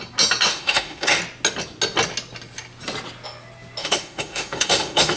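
Irregular small clicks, taps and clinks of needle-nose pliers and mounting hardware (washers, spacers and a bolt) being worked into a motorcycle crash-guard bracket, with a louder clink just before the end.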